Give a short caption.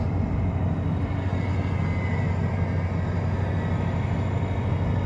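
Off-road vehicle's engine running with a steady low hum while its winch pulls it slowly up a muddy slope on the cable.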